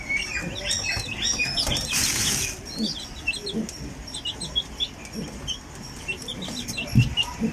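Young domestic chicken chicks peeping over and over in short, high chirps, with a brief rustling burst about two seconds in.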